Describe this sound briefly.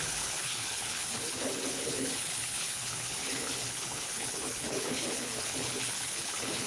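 Whole mullet frying in a pan of hot oil: a steady sizzling hiss with an occasional small pop.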